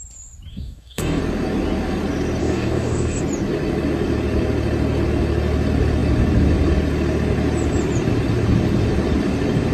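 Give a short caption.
A few faint bird chirps over quiet.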